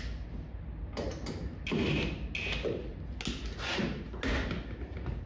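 Hands working rubber weatherstripping into place along a car's cowl panel: rustling and scraping with about five sharp knocks and clacks, the loudest about one and a half and four seconds in.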